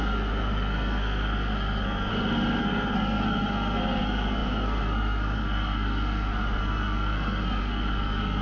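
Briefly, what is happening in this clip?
Farm tractor's diesel engine running steadily as it drives with its front loader and pallet forks.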